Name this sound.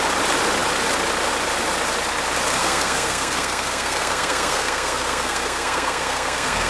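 fish splashing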